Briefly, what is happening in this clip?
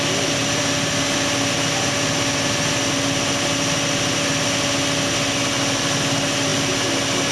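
Toyota 2UZ-FE 4.7-litre V8 idling steadily, with no knock, just after its cam timing was reset following a spun camshaft sprocket.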